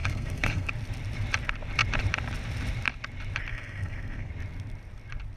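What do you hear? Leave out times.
Sliding downhill through snow: edges scraping and crackling over the snow in quick, irregular clicks, over a low rumble of wind on the microphone.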